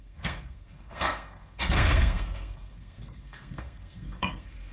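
A door slamming shut about two seconds in, a heavy thump that dies away briefly, after two lighter knocks; a smaller click near the end.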